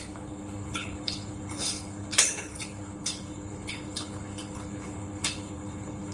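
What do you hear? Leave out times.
A person eating: chewing, with scattered clicks of a metal spoon and chopsticks against bowls.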